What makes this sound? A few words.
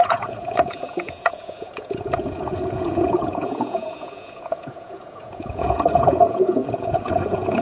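water bubbles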